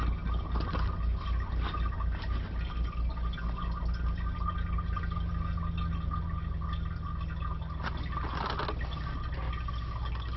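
Stiff plastic blister packaging being pried and pulled open by hand to free a new toilet tank lever: scattered crackles and clicks, with a louder burst of crinkling about eight and a half seconds in, over a steady hum and hiss.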